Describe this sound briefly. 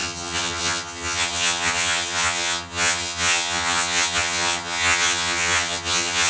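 Plastic food bag crinkling continuously as a handful of lead airgun pellets is rolled and kneaded inside it, with the pellets shifting against each other: spreading the lubricant into a thin, even coating.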